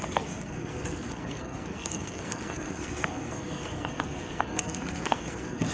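Steady background hiss with scattered light taps and clicks.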